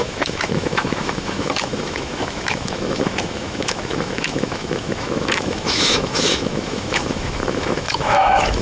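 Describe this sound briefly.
Close-miked eating sounds: chewing and biting on braised kimchi and pork belly, with sharp clicks of utensils against the dishes.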